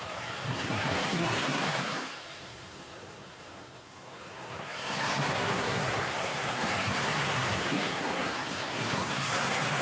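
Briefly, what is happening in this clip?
Ocean waves washing on a shore.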